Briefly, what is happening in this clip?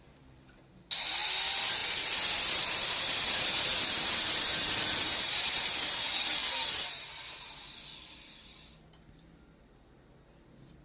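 Handheld electric tile cutter running and cutting a stone-look ceramic wall tile, with a steady high whine.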